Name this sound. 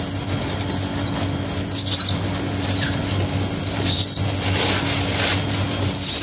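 pigeon squab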